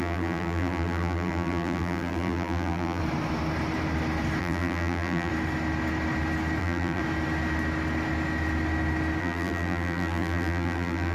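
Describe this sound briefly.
Diesel engine of an ex-Stagecoach London bus running steadily, heard from on board as a constant low drone.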